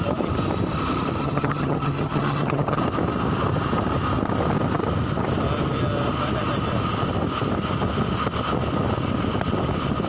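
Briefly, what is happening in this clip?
Honda Verza 150's single-cylinder engine running steadily under way, with wind rushing over the microphone.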